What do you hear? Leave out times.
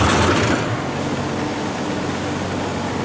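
Melbourne street trams passing close by, their steel wheels rolling and clattering over the track.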